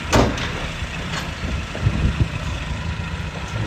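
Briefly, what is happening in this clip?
Diesel dump truck running as rock and gravel slide off its raised bed, with a few sharp knocks of falling stone.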